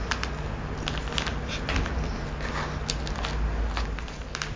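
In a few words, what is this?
room tone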